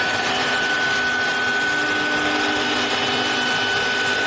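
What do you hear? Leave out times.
4-axis stone CNC router running: a steady high-pitched spindle whine over a constant rushing noise, with the whine dipping briefly a few times.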